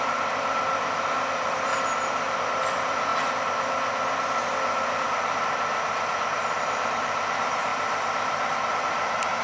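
Heavy construction plant on railway track-renewal works running steadily: an even mechanical drone with a constant high whine, with a single faint tick near the end.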